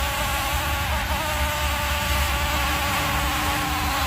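Bumblebees buzzing steadily around their opened nest, a continuous even drone with a low rumble underneath.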